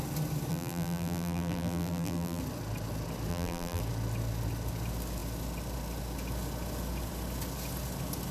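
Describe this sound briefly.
Car driving through a sandstorm, heard from inside the cabin: a steady low engine and road rumble.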